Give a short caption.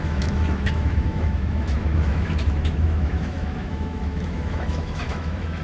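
Steady low drone of a running engine, with a few light clicks scattered through it.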